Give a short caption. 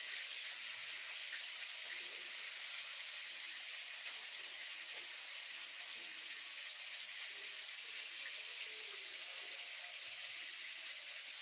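A steady, even hiss that runs unbroken.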